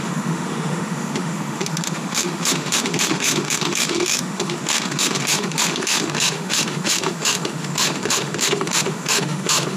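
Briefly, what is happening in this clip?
Socket ratchet clicking as it tightens the clamp-ring bolt of a wet-niche pool light with a 7/16 socket, cinching the ring down to press the seal in. A few scattered clicks come first.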